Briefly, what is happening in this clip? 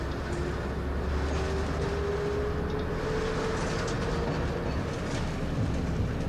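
Class 117 diesel multiple unit under way, heard from the cab.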